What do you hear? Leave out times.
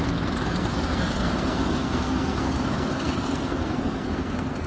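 Diesel locomotive of an Albanian Railways train, a ČKD T669-type, running as the train pulls out of the station.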